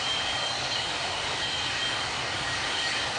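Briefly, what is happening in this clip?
Jet aircraft engines running with a steady high whine over a broad rushing noise.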